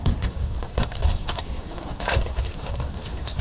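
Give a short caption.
Plastic shrink-wrap being torn off a baseball-card hobby box and the box opened, with irregular crinkles, rips and rustles of wrapper and foil packs.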